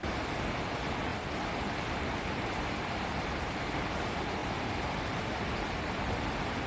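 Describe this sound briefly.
River water pouring over a low waterfall and churning into the pool below: a steady, even rush of white water.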